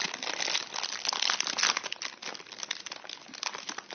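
Clear plastic candy bag crinkling and crackling as hands work at it to open it. The crinkling is busiest in the first couple of seconds and thins out near the end.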